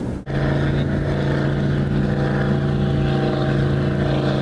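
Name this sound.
boat motor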